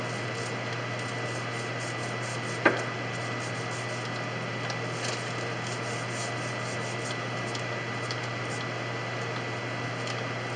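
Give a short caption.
Paintbrush strokes laying wet paint on wooden boat floorboards: soft, irregular swishing over a steady low hum.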